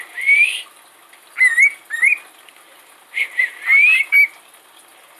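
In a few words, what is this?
cockatiel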